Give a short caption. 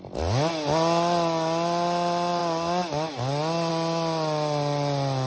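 Two-stroke chainsaw cutting into larch wood at full throttle, its pitch dipping and recovering as the chain bites.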